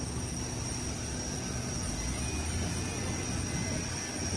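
Steady jet noise from a parked Airbus A350 on the airport apron: an even rush with a low hum and a constant high whine.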